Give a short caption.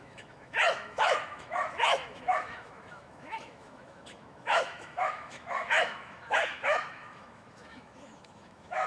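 A dog barking in quick runs of short, sharp barks, in three spells with brief lulls between them, during a fast agility run.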